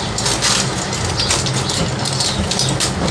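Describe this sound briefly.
A corrugated cardboard parcel being torn and cut open by hand with a utility knife: crinkling and tearing of the cardboard and tape, with scattered sharp clicks and scrapes.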